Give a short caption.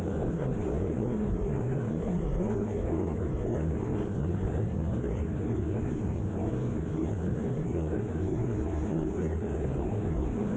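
Ducati Multistrada motorcycle cruising at a steady speed: engine and wind noise blend into a steady low rumble.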